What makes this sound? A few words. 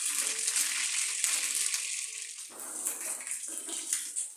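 frying food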